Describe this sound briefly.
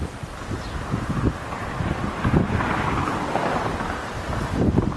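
Wind buffeting the microphone in uneven gusts.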